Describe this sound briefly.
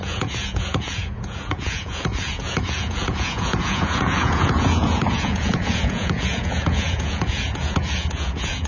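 Hand-operated stand-up barrel pump inflating an inflatable paddleboard.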